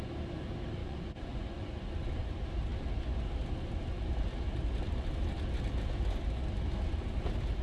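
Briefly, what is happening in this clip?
Cabin noise of a moving SUV.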